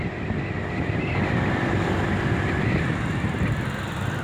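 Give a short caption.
Scooter on the move: wind buffeting the microphone over the running engine.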